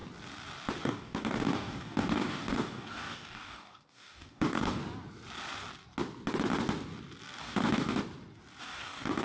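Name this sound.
fireworks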